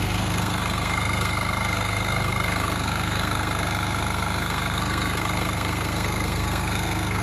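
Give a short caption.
WEIMA walk-behind tractor's single-cylinder diesel engine running as it pulls a trailer.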